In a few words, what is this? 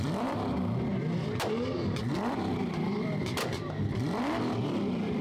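car engine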